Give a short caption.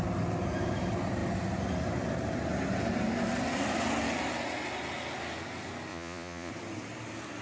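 A super stock race car's engine heard from inside the cockpit, its pitch rising and falling.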